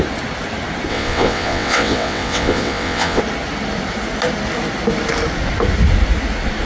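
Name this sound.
knocking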